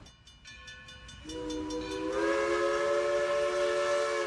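Steam locomotive running with a fast rhythmic clatter. About one and a half seconds in, its chime whistle sounds a chord of several notes, rises slightly in pitch as it opens fully, is held for about three seconds and then cuts off.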